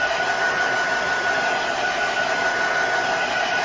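Steady blowing hiss of a running fan-type appliance, with a faint constant high-pitched tone.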